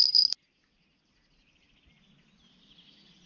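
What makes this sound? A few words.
fishing bell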